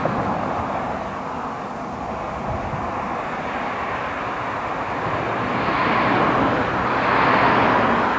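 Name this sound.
steam locomotive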